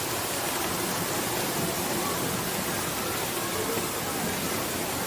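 Steady rain falling on a pool's water surface and the paving around it, an even hiss with no let-up.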